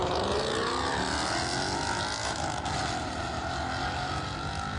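Drag-racing car engines running hard on the strip, their note falling in pitch and slowly fading.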